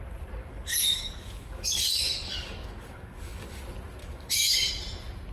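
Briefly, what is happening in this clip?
Two kittens play-fighting on artificial turf.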